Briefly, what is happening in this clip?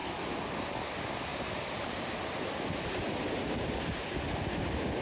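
Ocean surf breaking and washing up a sandy beach in a steady wash, with wind gusting on the microphone.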